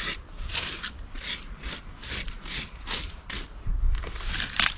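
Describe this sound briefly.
A stick raking and scraping through the ash of a campfire pit in many quick, irregular, dry scratching and crunching strokes, stirring the old fire's ashes to get it going again.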